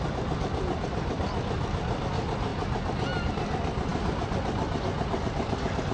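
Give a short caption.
Fairground din.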